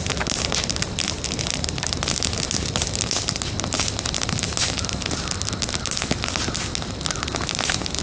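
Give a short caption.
Wood bonfire crackling, a dense, irregular run of sharp snaps and pops.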